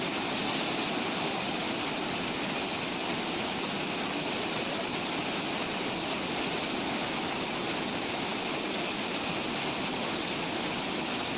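Water pouring over a long, low concrete dam spillway and churning through white-water rapids below it: a steady, even rushing.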